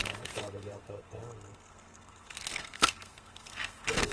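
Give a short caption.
Indistinct voice in several short bursts, mixed with crinkling and sharp clicking handling noises, over quiet room tone.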